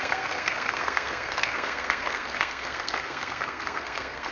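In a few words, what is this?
applause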